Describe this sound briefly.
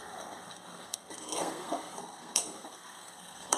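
A steel spatula stirring chicken and potato curry in a metal kadai, scraping and clinking against the pan in irregular strokes throughout, over a light sizzle of the curry cooking down.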